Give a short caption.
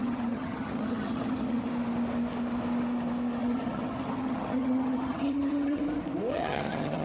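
Supercar engines, among them a Lamborghini Huracán's V10, accelerating away past the roadside.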